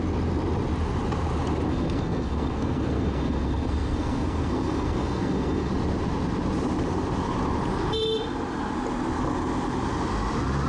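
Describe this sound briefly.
Motorbike engine running at road speed.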